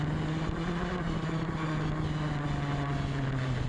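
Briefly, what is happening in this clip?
Dirt bike engine running as the bike is ridden along a dirt motocross track.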